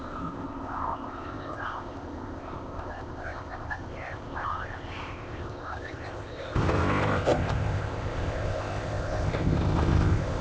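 Bridge-side ambience: a steady hum with faint distant voices. About seven seconds in it cuts suddenly to the much louder rumble of riding a motorbike, with wind on the helmet-mounted camera's microphone.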